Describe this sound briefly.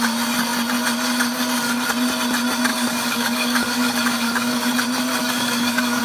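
Pampered Chef Deluxe blender running steadily at speed setting 6, grinding roasted hazelnuts and coconut oil into a smooth nut butter.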